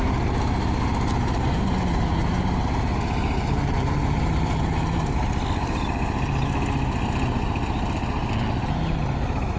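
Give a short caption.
Two-wheel power tiller's single-cylinder diesel engine running steadily as it churns through a flooded paddy field. It grows gradually fainter as the tiller drives away.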